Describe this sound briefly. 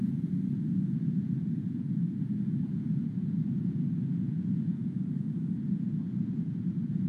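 Steady low background hum from an open microphone on a video call, with no distinct events.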